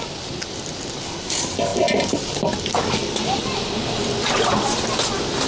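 Cooking pots and a woven lid being handled at a steamer of mèn mén (steamed ground maize): scattered light clinks and knocks, with one sharper knock a little before halfway.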